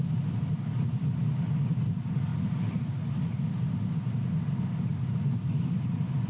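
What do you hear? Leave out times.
Steady low rumble of wind buffeting an outdoor nest camera's microphone, with no separate events.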